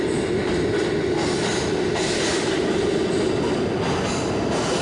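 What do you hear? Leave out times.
R46 subway train pulling out and running past close by: a steady loud rumble of wheels on rail and motors, with repeated clicks of the wheels over the rails.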